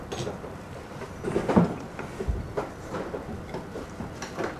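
Irregular scraping and scratching of a small tool working solder paste into the holes of a universal BGA reballing stencil, loudest about one and a half to two seconds in.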